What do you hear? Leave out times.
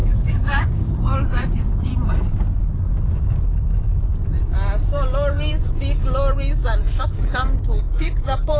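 Inside a moving car: a steady low rumble of engine and tyre noise while driving on an unpaved road, with people's voices talking at several points.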